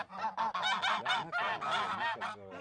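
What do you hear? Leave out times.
A flock of domestic geese honking loudly and almost without pause, many calls overlapping.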